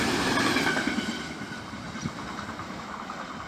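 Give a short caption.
Freight train of container wagons rolling past at close range: wheels clattering and squealing on the rails.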